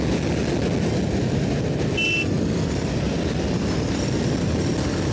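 Royal Enfield Hunter 350's single-cylinder 349 cc engine running hard at speed, a steady dense rumble mixed with rushing wind on the microphone. A short high two-note beep sounds about two seconds in.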